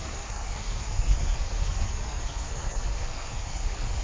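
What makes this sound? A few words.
ambience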